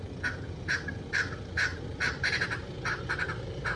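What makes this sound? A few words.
bird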